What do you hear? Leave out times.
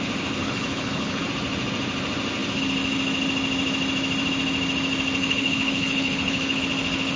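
Large Kirloskar industrial compressor running: a steady, loud machine drone with a constant high whine over it.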